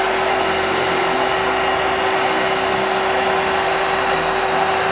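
Hot-air dryer blowing steadily, with a constant hum, its hot air played over freshly poured epoxy resin to warm the surface and spread the white resin into foam.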